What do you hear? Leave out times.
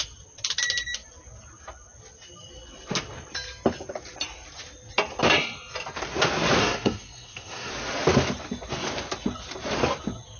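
Amplifier module board being handled and fitted into the Sound Standard CA20 power amplifier's metal chassis: scattered clicks and knocks with scraping in between.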